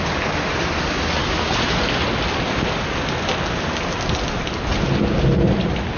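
Steady rain falling, with scattered sharp drop hits and a low rumble that swells about five seconds in.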